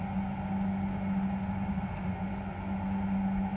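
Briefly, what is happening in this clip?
Steady drone of a ship's engines and machinery heard from the deck.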